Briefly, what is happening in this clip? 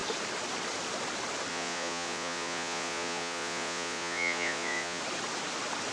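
Steady rush of flowing water.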